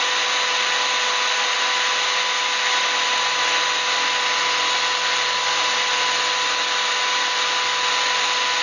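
Electric drill running steadily with a constant whine, its bit held pressed down against a phone's cracked glass screen.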